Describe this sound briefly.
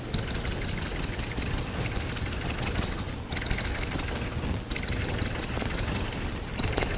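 Hair-cutting scissors snipping rapidly into damp hair, held point-down to point-cut the side of the fringe.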